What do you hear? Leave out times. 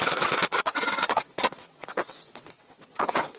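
Folding hand saw cutting through a wooden plank in quick, rasping strokes.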